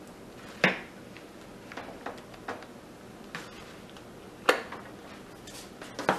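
A few separate clicks and knocks of a stick blender and utensils against plastic mixing bowls of soap batter, the loudest about three-quarters of the way through and a small cluster near the end. The blender motor is not running.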